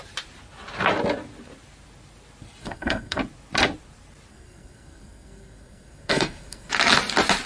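A cardboard gift box being handled and opened: scattered sharp clicks and taps of the lid and sleeve, with a denser run of rustling and clicks in the last two seconds.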